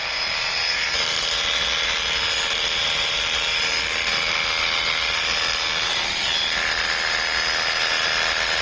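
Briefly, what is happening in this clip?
Electric pet hair clippers buzzing steadily as they shave a cat's coat.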